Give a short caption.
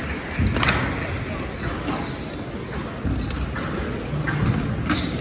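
Squash rally on a glass court.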